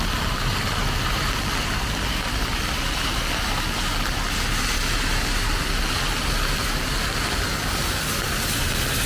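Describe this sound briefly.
Car tyres hissing on a wet road as vehicles pass.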